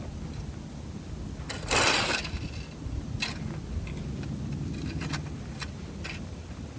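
A fan-shaped leaf rake dragged through dry grass: one short scratchy rustle about one and a half seconds in, followed by a few faint clicks.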